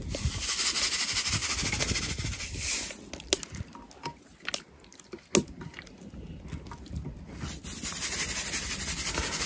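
Coarse sea salt shaken from a shaker onto raw chicken pieces in a glass baking dish, with hands handling the meat: a faint grainy hiss in stretches and a few sharp clicks in between.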